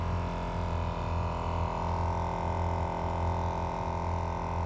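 Iker dual-cylinder portable 12-volt tire inflator running steadily, its compressor pumping air into a flat tire that is nearing 25 PSI. It makes a steady mechanical drone with a high whine.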